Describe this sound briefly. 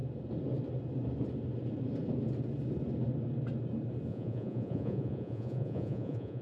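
Cabin running noise of a JR Shikoku 8000 series electric limited express on its final approach into the terminal: a steady low rumble of wheels on rail.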